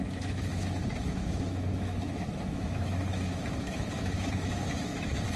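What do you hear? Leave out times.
Kubota DC-70 combine harvester's diesel engine running steadily under load as the machine cuts and threshes rice, the engine drone mixed with the noise of the harvesting machinery.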